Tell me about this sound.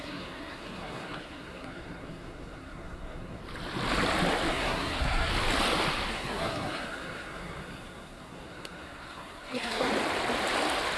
Soundscapes > Nature
Calm Sea Waves1 - Close - Japan - Binaural
Recorded waves on a beach in a small quiet town in Japan. Recorded with: Zoom H5 Soundman OKM2 Classic